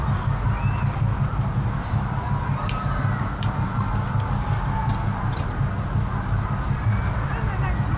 Tempelhofer Feld, Berlin, Deutschland - Berlin Sonic Places: Max Eastley, aeolian harps
Max Eastley on aeolian harps. The project Klang Orte Berlin/Berlin Sonic Places was initiated by Peter Cusack in the frame of his Residency at The DAAD Artists-in-Berlin Program and explores our relationship with and the importance of sound in the urban context.
Berlin, Germany